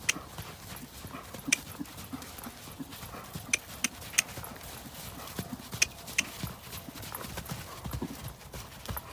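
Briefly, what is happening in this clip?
Connemara pony's hooves beating on a sand arena at a steady trot while it is lunged, with a few sharp clicks scattered in among the hoofbeats.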